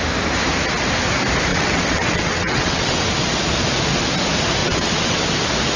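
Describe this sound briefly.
A tall waterfall plunging into its pool.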